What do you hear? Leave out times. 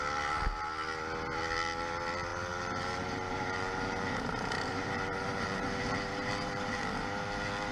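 YD100 two-stroke motorized-bicycle engine, fitted with a window piston, running.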